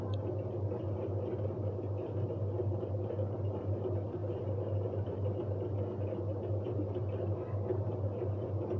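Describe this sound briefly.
A steady low hum with background noise at an even level, and a few faint light clicks as small plastic timer parts are handled.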